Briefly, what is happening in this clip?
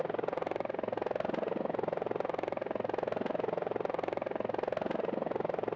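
Steady drone of aircraft propellers and motors.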